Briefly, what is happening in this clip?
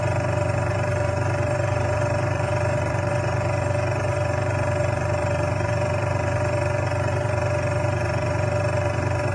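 Steady, unchanging machine hum made of several constant tones.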